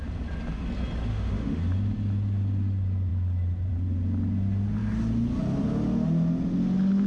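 Turbocharged KA24DET 2.4-litre four-cylinder heard from inside the car's cabin, accelerating on the road: the engine note steps up, holds steady for a couple of seconds, then climbs steadily to its loudest and drops away abruptly near the end as the throttle is lifted or a gear is changed.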